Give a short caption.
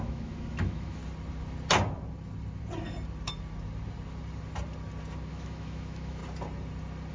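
Corded angle grinder with a cut-off disc cutting through a steel U-bolt on a truck frame.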